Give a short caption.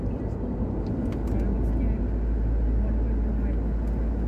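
Steady low road and engine noise of a moving car, heard from inside the cabin.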